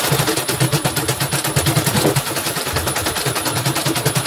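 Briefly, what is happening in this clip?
CNY computerized embroidery machine stitching a design, its needle clattering in a rapid rattle, sped up so the stitches run together.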